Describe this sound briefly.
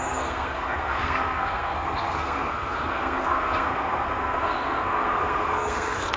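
Outdoor ambience: birds calling now and then in the background over a steady low rumble and hiss.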